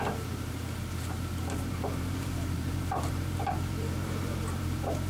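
About half a dozen faint, scattered metallic clicks from a hand tap wrench and a 10-32 taper tap being turned back out of a blind tapped hole in a steel shotgun barrel. A low steady hum runs underneath.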